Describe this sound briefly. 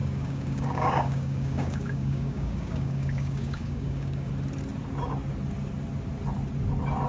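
Canaries bathing in a shallow stone birdbath.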